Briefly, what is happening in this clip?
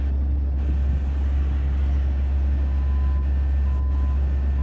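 Loud, steady low rumble of idling vehicle engines.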